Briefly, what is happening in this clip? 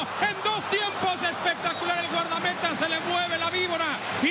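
A man's excited, raised voice giving Spanish-language football commentary on the play, with steady stadium crowd noise beneath.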